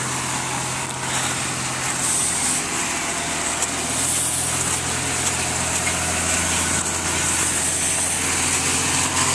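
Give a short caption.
Heavy truck's diesel engine running steadily under a constant hiss.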